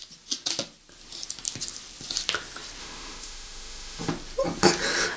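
Plastic spoons clicking and scraping as they scoop soft spread out of glass jars, with a brief vocal exclamation about four and a half seconds in.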